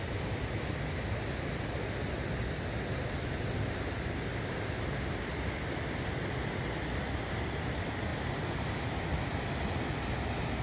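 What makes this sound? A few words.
wind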